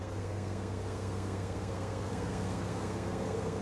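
Motor yacht's engines running steadily underway: an even low drone with a wash of broad noise over it.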